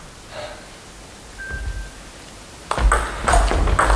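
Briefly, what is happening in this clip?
Spectators applauding.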